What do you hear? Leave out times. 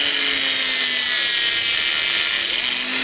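Sturm rotary tool mounted in a lathe toolpost.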